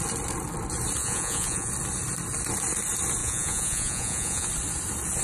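Steady sizzle of a thick bone-in ribeye searing on the hot grates of a gas grill on high heat, just after being flipped, with a low steady rumble underneath.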